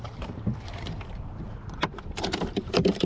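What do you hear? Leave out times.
Wind and water noise on a small boat.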